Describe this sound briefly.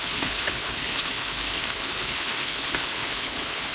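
Courgette and carrot fritters sizzling steadily in shallow oil in a frying pan, with scattered small pops and spits.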